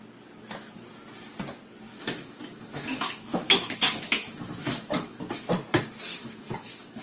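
An irregular run of light clicks and knocks of small hard objects, several a second, starting about half a second in and dying away near the end.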